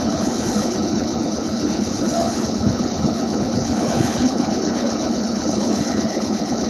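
Meitetsu electric commuter train pulling out of the station platform, a steady rumble of wheels and running gear with a few light knocks about three and four seconds in.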